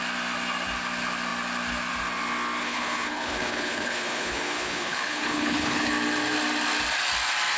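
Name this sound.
jigsaw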